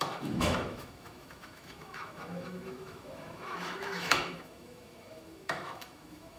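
Knife cutting a cream-topped dessert in a metal baking tray, knocking sharply against the tray a few times: just after the start, at about four seconds and near six seconds.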